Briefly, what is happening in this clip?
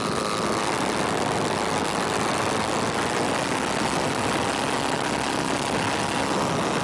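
DLE-222 four-cylinder two-stroke gas engine for RC aircraft running loud and steady, below full throttle.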